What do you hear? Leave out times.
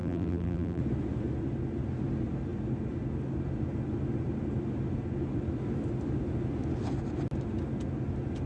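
Steady low drone of tyres and engine heard inside a pickup truck's cab while cruising on the highway.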